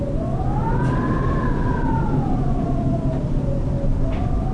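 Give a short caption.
Wind on the microphone.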